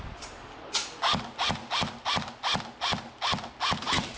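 Airsoft rifle firing about ten single shots in quick, even succession, roughly three a second, starting about a second in.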